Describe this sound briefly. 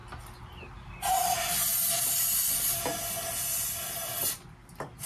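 Aerosol spray can hissing as fuel is sprayed into the left carburetor mouth of a two-stroke snowmobile engine to help it start.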